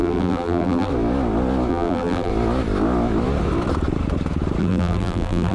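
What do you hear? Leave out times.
Dirt bike engine running hard under throttle, its revs rising and falling as it is ridden along a trail.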